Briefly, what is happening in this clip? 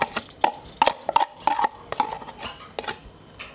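A metal spoon scraping and tapping against a plastic container as chopped onion is scooped out into a plastic bowl: many quick, irregular clicks and scrapes.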